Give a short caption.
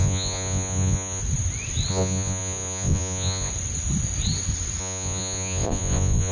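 Steady high-pitched insect chorus of crickets or katydids.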